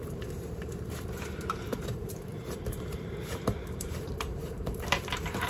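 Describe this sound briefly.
Slime being kneaded and stretched by hand with shaving foam worked into it, giving scattered small sticky clicks, pops and crackles.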